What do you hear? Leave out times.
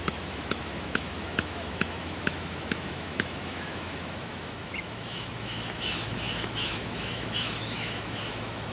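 Metal tent pegs being hammered into the ground.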